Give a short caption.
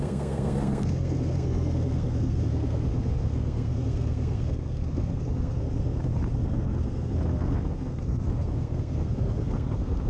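Open-wheel single-seater race car engine going past.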